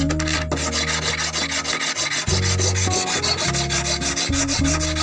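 A flat hand file scraping back and forth in quick, even strokes, several a second, across a steel sewing machine feed dog held in a vise, filing its worn sides down level.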